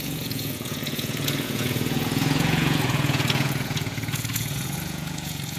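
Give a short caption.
Hairy cockles grilling in their shells on a wire rack over charcoal, sizzling steadily as scallion oil is spooned onto them.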